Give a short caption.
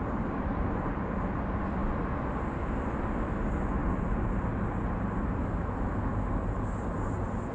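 A car driving along a road: steady tyre and engine rumble.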